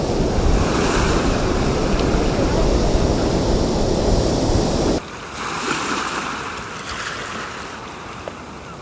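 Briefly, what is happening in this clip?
Ocean surf washing on a sandy beach, with wind rumbling on the microphone.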